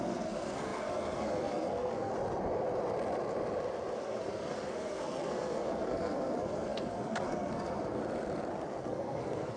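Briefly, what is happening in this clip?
Skateboard wheels rolling on asphalt, a steady rumble, with a few sharp clacks of the board.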